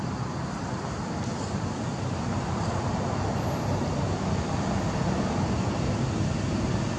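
Steady low background rumble, with no distinct calls, knocks or other events.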